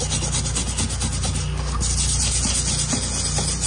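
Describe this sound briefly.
Rapid back-and-forth scrubbing on a rusty disc-brake bracket from an original 1968 Camaro, held in a tub of liquid, scraping the loosened rust off the metal. There are a few sharp clicks along the way.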